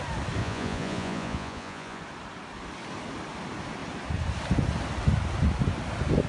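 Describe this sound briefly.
Small lake waves breaking and washing over a pebbly shore, with wind buffeting the microphone.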